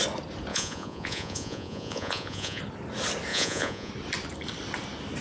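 Close-up wet chewing and lip-smacking of someone eating mustard-dipped strawberries fast, with scattered short mouth clicks.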